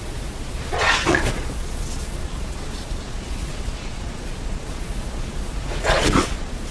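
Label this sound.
safety razor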